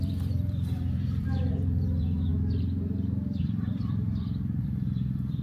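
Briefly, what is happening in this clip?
Small birds chirping over and over over a steady low mechanical drone.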